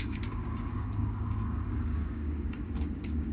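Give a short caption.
Steady low rumble, with a few faint clicks as a bicycle brake shoe is handled and fitted to its caliper.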